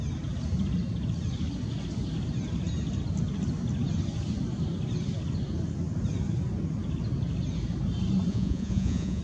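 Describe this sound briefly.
Outdoor ambience.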